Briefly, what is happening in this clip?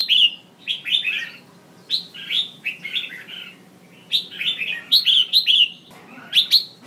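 Female red-whiskered bulbul calling.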